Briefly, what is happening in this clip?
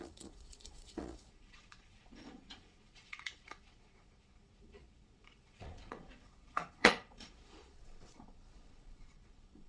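Small parts being handled and fitted by hand: a clock movement, rubber washer and brass nut going into a 3D-printed base, giving scattered light clicks, taps and scrapes.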